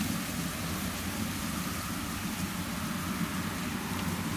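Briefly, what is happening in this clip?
Claas Lexion 760 TT combine harvester with a nine-row Geringhoff corn header running steadily while harvesting maize, its drone growing louder as it draws closer.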